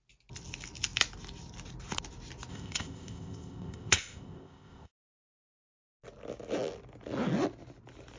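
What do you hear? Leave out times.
Close-up handling of a small plastic wireless-mic transmitter with a furry windscreen, with several sharp clicks.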